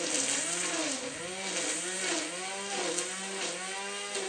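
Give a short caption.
Corded electric grass trimmer running.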